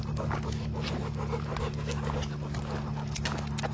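Dog panting in quick, soft breaths over a steady low hum, with one sharp click about three and a half seconds in.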